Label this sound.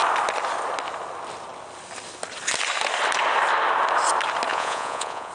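hockey shot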